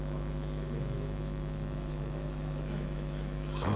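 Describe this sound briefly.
Steady electrical mains hum from a microphone and loudspeaker system.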